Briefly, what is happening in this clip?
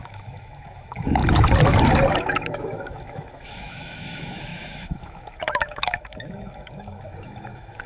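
Scuba diver breathing through a regulator underwater: a soft hiss on each inhalation.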